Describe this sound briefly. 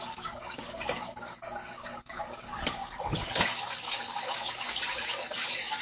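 Aquarium water running and trickling steadily, as from the tank's filter return.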